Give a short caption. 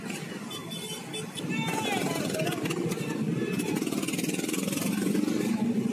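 Many motorcycles and scooters riding slowly past in a procession, their engines running together, with voices shouting over the traffic noise.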